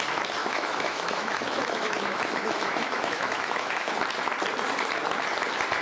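Audience applauding in a hall: dense clapping that starts suddenly and holds steady.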